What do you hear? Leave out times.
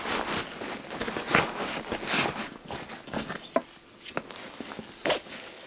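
Rucksack compression strap of nylon webbing being pulled tight through its plastic buckle.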